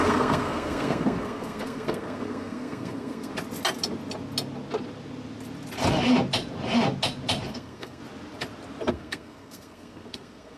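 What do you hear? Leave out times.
A Land Rover Series II being tried on a flat battery: two sharp clunks.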